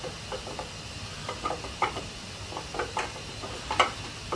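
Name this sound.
camshaft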